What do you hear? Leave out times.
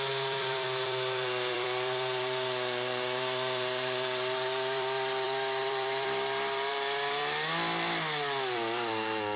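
Craftsman two-stroke gas chainsaw running at high revs while cutting through a log, its engine note dipping and recovering several times as the chain loads in the wood. The saw is running on straight gas with no two-stroke oil mixed in and no air filter.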